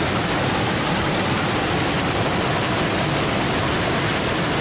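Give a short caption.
Flood-swollen creek rushing in whitewater over limestone ledges and a low waterfall: a loud, steady rush of water.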